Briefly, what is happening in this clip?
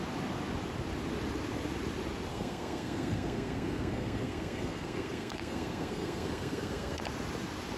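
Small waves washing onto a sandy beach, a steady rush of surf that swells and eases, with some wind on the microphone.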